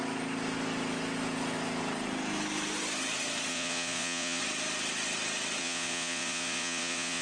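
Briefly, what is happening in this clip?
A Wheel Horse C-195 garden tractor's engine runs loud and steady at full throttle.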